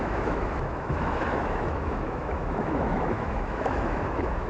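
Steady wind on the microphone with small waves lapping against a concrete edge.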